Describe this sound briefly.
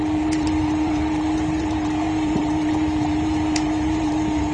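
A small electric motor on a high-voltage, water-based smoke absorber running with a steady hum.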